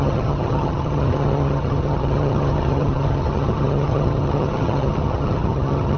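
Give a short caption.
Piston engine and propeller of a single-engine light plane in cruise flight, heard from inside the cabin as a loud, steady drone with wind rush.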